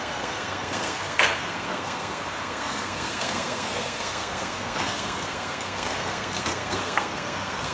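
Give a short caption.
Automated LED panel light assembly line running: a steady mechanical din with a low hum and a few sharp clicks.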